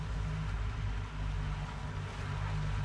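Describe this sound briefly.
Twin outboard motors running steadily in gear at trolling speed, about 3 miles an hour: a low drone with water washing behind the boat.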